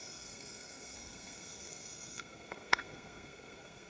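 A high, steady insect trill that stops abruptly about two and a half seconds in, followed by a few sharp clicks near the three-second mark.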